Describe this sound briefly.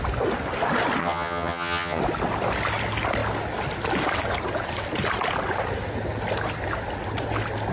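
A shallow creek flowing, with irregular light rustles and clicks close by.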